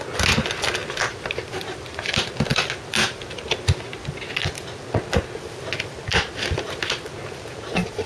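Irregular clicks and taps of a plastic Blu-ray case and its discs being handled.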